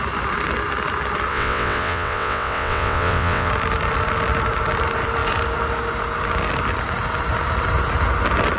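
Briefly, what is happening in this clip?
Electric dirt bike motor whining as it is ridden, its pitch rising and falling slowly with speed, over low wind rumble.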